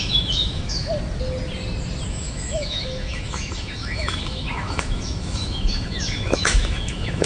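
Woodland birds calling in short chirps over a quiet outdoor background. Near the end come two sharp snaps of footsteps on twigs and leaf litter as someone walks through the undergrowth.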